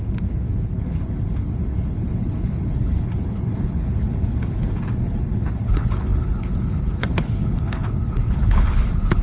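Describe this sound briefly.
Cabin noise of an Airbus A340-600 on final approach: a steady low rumble of airflow and engines.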